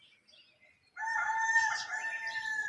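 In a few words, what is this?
rooster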